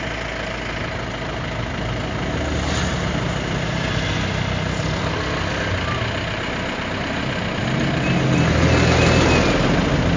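Vehicle engine idling steadily, growing louder for a couple of seconds about eight and a half seconds in.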